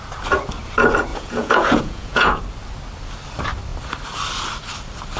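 Footsteps and handling noise: a string of uneven scuffs and knocks, the loudest about two seconds in.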